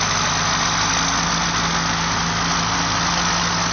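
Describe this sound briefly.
Heavy off-road truck engines running.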